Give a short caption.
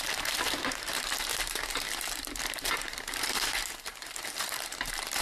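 Clear plastic parts bag crinkling as it is handled and opened.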